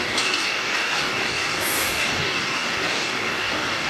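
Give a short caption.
Long container freight train rolling past, its wagon wheels clattering over the rail joints.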